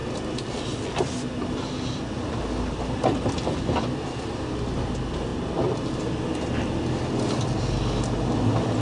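Iveco articulated truck heard from inside its cab, moving slowly: a steady low engine rumble with a few short sharp clicks or knocks, the clearest about one and three seconds in.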